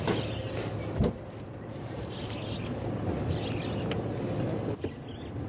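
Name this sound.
boat deck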